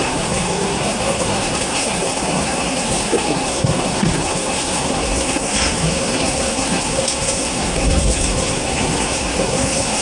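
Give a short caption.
A faint, steady sizzle of food frying on a burger stall's hot griddle.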